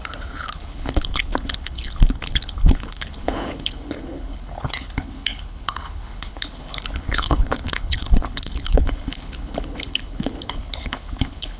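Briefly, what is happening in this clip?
Close-miked eating of thick yogurt.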